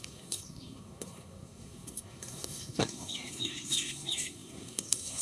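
Chickens calling, with a run of short, high, falling calls about halfway through. A few light knocks are heard between them.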